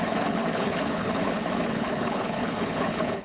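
Steady, loud rushing noise of breaking surf with wind on the microphone, which cuts off suddenly near the end.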